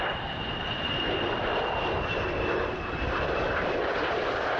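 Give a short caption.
F-4EJ Kai Phantom II's twin J79 turbojets on landing approach.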